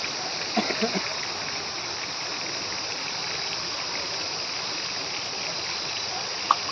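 Steady rushing hiss of flowing water, with a few light knocks about half a second in and a short low thump near the end.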